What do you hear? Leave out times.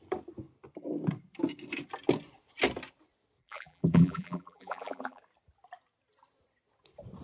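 Water splashing and sloshing close to the microphone in irregular bursts.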